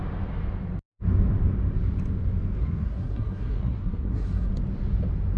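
Steady low outdoor rumble with a few faint clicks and taps, dropping out completely for a moment about a second in.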